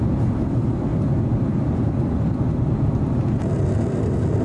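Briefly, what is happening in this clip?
Steady low rumble of engine and airflow noise inside an Airbus A330's passenger cabin in cruise.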